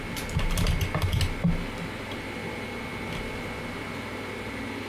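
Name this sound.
keyboard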